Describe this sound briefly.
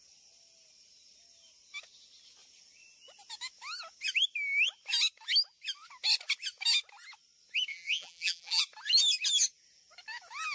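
Alexandrine parakeets screeching.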